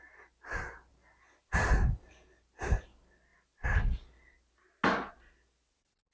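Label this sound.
breathing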